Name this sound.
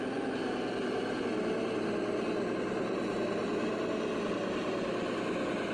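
RC vehicle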